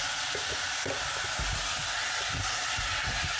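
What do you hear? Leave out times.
Onions, carrots and steak frying in oil in a pan: a steady sizzle, with a utensil stirring and knocking against the pan now and then.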